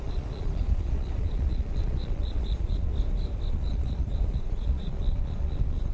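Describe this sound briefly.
Wind buffeting the microphone and tyre rumble on a bicycle ride along a road, a steady low rumble.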